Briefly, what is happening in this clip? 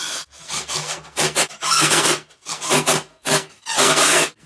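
Cordless drill running in short, loud bursts while it bores pocket holes into a clamped pine frame.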